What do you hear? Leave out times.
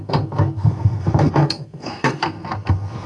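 Metal tools clicking and knocking as a stuck bathtub drain flange is wrenched loose with a tub drain wrench and an adjustable wrench.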